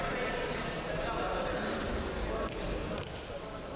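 Indistinct voices talking in a large hall, with a few sharp clicks or knocks near the end.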